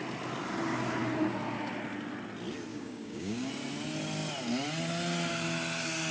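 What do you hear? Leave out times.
Chainsaw cutting through a large white oak trunk: the two-stroke engine bogs down and revs back up again and again as the bar works through the cut.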